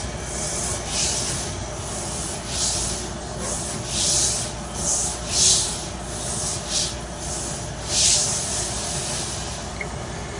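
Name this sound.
breathing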